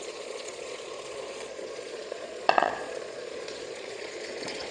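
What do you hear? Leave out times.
Meat frying on onions in oil in a pressure-cooker pot, a steady sizzle as the meat starts to brown.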